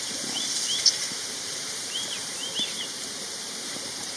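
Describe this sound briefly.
Outdoor bush ambience at a waterhole.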